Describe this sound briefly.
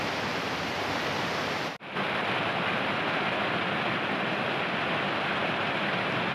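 Steady rush of water from a waterfall and a mountain stream, heard as a series of clips cut one after another.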